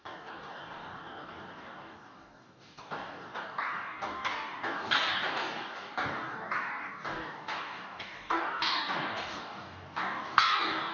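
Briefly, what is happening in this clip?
Celluloid/plastic table tennis ball clicking back and forth off rubber-faced bats and the table top in two quick rallies, each sharp tick trailing off in the room's echo, with a lull between the rallies.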